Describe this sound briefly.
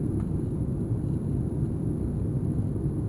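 Steady low rumble of cabin noise inside an airliner in flight, jet engines and rushing air heard through the fuselage.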